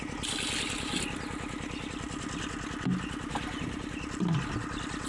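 A steady engine hum runs throughout, with faint water swishing as potatoes are washed by hand in a steel pot. Two short, low sounds that drop in pitch come about three and four and a half seconds in.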